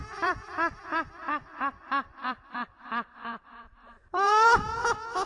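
Evil laugh: a long cackle broken into short "ha" syllables, about three a second, falling in pitch and trailing off, then a fresh loud burst of laughter starts near the end.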